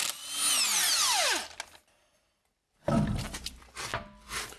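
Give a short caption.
Cordless impact wrench loosening lug nuts on a car's front wheel: two bursts of hammering, each ending in a falling whine as the motor spins down.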